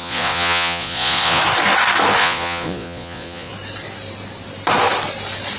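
Kitchen knife chopping spinach leaves on a cutting board: a quick run of cuts, a pause, one sharper knock about four and a half seconds in, then more cuts near the end.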